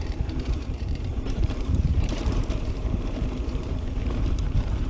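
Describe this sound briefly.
Mountain bike rolling fast down a dirt singletrack: knobby tyres rumbling and the bike rattling over bumps, with wind buffeting the action camera's microphone throughout.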